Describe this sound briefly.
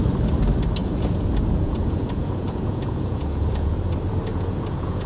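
Road and engine noise inside a car's cabin as the car turns left through an intersection.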